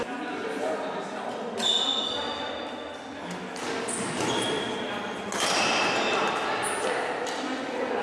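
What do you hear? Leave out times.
Badminton rallies in a large hall: sharp racket hits on the shuttlecock and short high shoe squeaks on the wooden floor, echoing, over the voices of players and people around the court.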